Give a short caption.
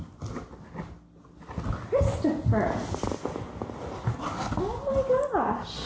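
A woman's excited wordless vocal sounds: several gliding pitched cries of delight.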